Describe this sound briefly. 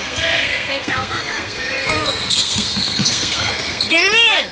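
Basketball game in a large echoing gym: sneakers squeaking on the hardwood court.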